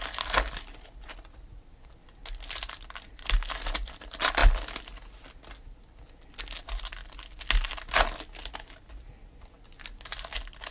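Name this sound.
card pack wrapper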